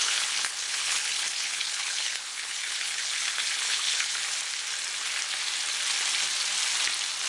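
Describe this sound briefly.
Chicken frying in oil in a nonstick frying pan, a steady sizzle, with a few light knocks.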